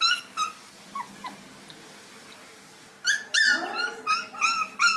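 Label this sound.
puppy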